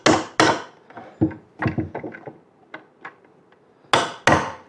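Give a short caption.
Rubber mallet tapping 3D-printed plastic parts to press them into place.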